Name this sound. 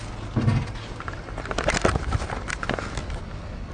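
nitro engine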